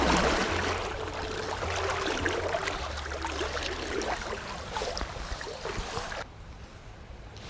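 Creek current rushing and splashing around a wader's legs, a steady noisy wash that drops away suddenly about six and a half seconds in.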